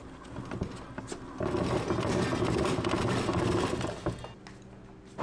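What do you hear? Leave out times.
Food-preparation handling sounds: a run of light taps and clicks.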